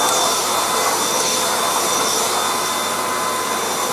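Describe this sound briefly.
Beaumark TinyTurbo V600 (BM222) handheld vacuum cleaner running with a steady motor whine and rush of air.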